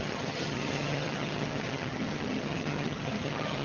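Engine of a vintage sports racing car running steadily as it creeps along at low speed.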